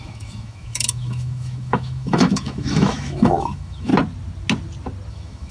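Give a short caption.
Hand wrench turning a mounting bolt on a John Deere 4440's failed air-conditioning compressor, with irregular metallic clicks and clinks of steel on steel as the compressor is taken off.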